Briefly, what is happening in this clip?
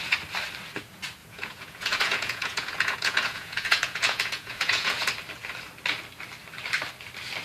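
Rustling, crinkling and scraping of MRE packaging handled by hand: the entree pouch in its cardboard sleeve being worked into the plastic flameless ration heater bag.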